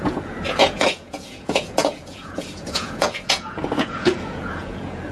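Steel spoon scraping and knocking against an aluminium pan while dry-roasting grated coconut with chili powder, heard as a string of irregular clicks and scrapes.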